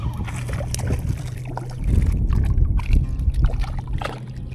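Water splashing and sloshing as a small trout is reeled in and thrashes at the surface, over a steady low rumble with scattered short clicks.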